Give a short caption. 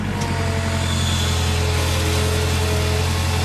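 Mini excavator's diesel engine running steadily under hydraulic load, with a faint hydraulic whine.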